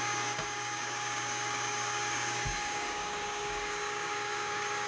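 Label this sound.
electric motor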